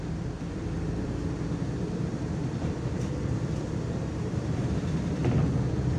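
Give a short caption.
Inside a MAZ-105 articulated city bus pulling away and driving along a street.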